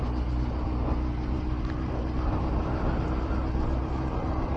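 Honda CBR900 Fireblade's inline-four engine running at a steady pace on the move, with a low rumble under a steady hum. Road and wind noise rush over it.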